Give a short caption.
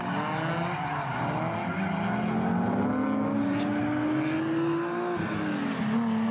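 Two drift cars sliding in tandem, their engines revving up and down over and over as they hold the slides, with tyre squeal throughout.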